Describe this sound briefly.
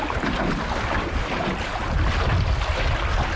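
Water rushing along and waves slapping irregularly against the aluminum hull of a Grumman 17 canoe sailing through choppy water, with wind buffeting the microphone in gusts.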